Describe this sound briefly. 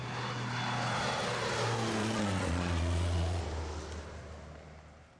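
Light propeller airplane flying low past.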